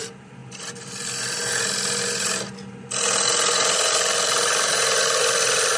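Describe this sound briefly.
Gouge cutting California pepper wood on a spinning wood lathe: a steady, rough scraping as shavings come off the outside of the dish.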